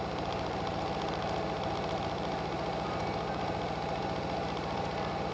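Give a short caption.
Car engine running steadily at low road speed, heard from inside the cabin, with an even low pulsing throughout.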